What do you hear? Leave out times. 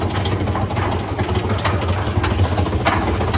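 Big Thunder Mountain Railroad mine-train roller coaster running on its track: a steady low rumble with fast rattling clacks.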